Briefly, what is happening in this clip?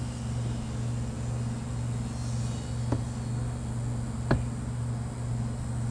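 Steady low machine hum with a slight, even pulsing, broken by a few light knocks and taps from objects handled on a table.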